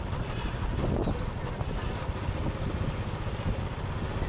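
Steady low rumble of an idling engine, with a short, sharper sound just under one and a half seconds in.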